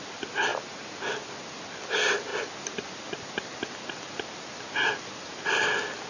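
Pet hedgehog snuffling and sniffing in five short bursts, the second-to-last and last loudest, with faint wet clicks as it licks a door frame, the lead-up to self-anointing.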